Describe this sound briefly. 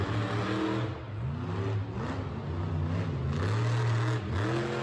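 Monster truck engines revving hard in repeated surges.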